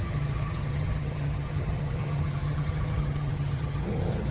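A steady engine-like drone, like a motor idling, with a constant low hum, a thin steady whine above it and a light hiss.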